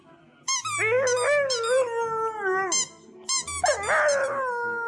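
A dog chewing a squeaky rubber ball, squeezing out two long, wavering high squeals, the second starting about three and a half seconds in.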